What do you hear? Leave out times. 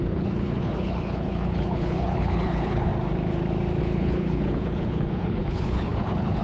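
Go-kart running at speed, heard from its onboard camera: a steady motor drone under wind and rattle noise.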